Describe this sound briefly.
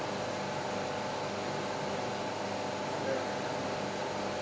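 Steady murmur of a crowd over a constant mechanical hum.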